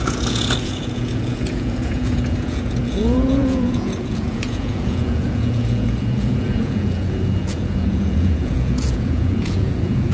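Road traffic: the steady low rumble of car engines, with a short pitched sound that rises and falls about three seconds in.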